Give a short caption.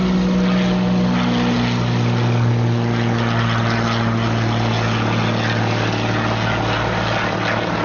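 Cessna 182T single-engine propeller plane at full takeoff power.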